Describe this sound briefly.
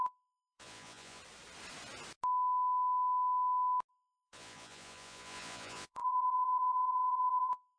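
TV static hiss alternating with a loud, steady, single-pitch test-card tone of the kind that goes with colour bars.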